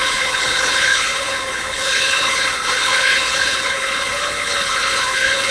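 JJRC H21 micro hexacopter's six small brushed motors and propellers whining steadily as it hovers and sets down on a landing pad, with small shifts in pitch as the throttle changes. The whine cuts off suddenly at the end as the motors stop.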